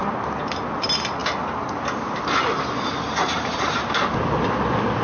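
Rescue equipment clicking and clinking irregularly: metal harness fittings and the aluminium ladder being handled, with a short run of ringing metallic clinks about a second in, over steady outdoor background noise.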